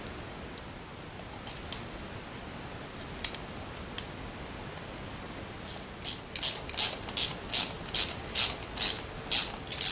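Ratcheting screwdriver tightening the screws that hold an alternator's brush holder and voltage regulator. About five and a half seconds in it starts a run of about ten short rasping ratchet strokes, two or three a second, after a few faint clicks as the part is seated.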